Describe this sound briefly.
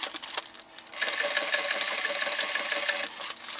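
Industrial sewing machine stitching through foam-backed vinyl linoleum flooring.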